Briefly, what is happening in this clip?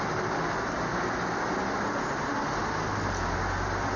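City boulevard traffic.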